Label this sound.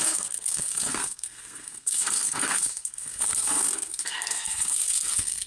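plastic film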